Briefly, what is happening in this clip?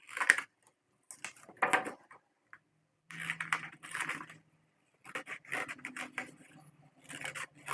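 Scissors cutting through laminated glossy photo-paper flashcards: runs of crisp snips and plastic rustles, broken by short pauses while the sheet is turned.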